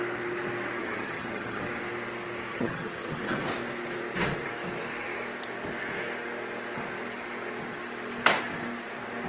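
Steady mechanical hum of a room appliance or air-handling unit, with a few soft knocks and one sharper knock near the end.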